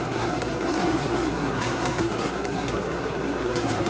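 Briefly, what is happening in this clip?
Kioti compact diesel tractor running steadily under load while its PTO-driven three-point rotary tiller churns dry clay soil, with scattered sharp clicks and knocks from clods and stones in the tiller.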